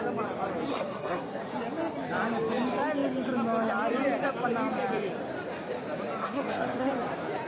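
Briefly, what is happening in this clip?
Crowd chatter: many people talking over one another at once, a steady hubbub of overlapping voices.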